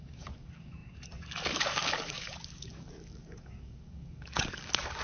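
A splash in the pond water about one and a half seconds in, swelling and fading over about a second. Near the end come two sharp clicks, over a steady low rumble.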